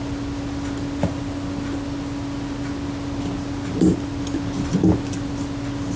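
A few small clicks and taps as a wooden applicator stick and grease container touch the metal mechanism of a camera body, two sharper clicks about three and a half and four and a half seconds in. A steady low hum runs underneath.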